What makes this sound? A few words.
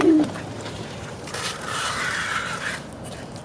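child voice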